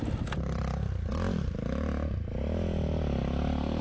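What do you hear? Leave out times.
Husqvarna 450 supermoto's single-cylinder four-stroke engine under way on loose dirt, revs rising and falling repeatedly.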